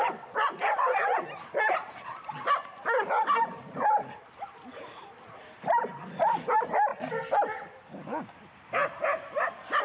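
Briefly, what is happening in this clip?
Dogs barking and yipping in short, quick runs while playing together, with brief lulls between the runs.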